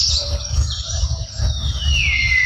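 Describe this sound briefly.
Forest ambience.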